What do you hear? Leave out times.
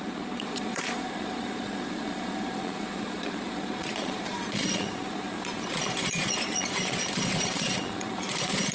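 Industrial sewing machine's motor humming steadily while the machine sits idle.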